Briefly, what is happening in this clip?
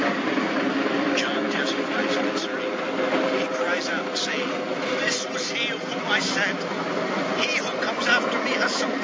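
A crawler bulldozer's diesel engine running steadily, with many sharp clicks and clanks over it, as the machine moves across the sand. A recorded male voice reading Bible verses runs faintly underneath.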